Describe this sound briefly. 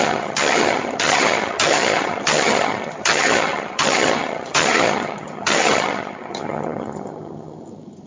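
AR-15 rifle firing .223 rounds in rapid semi-automatic fire.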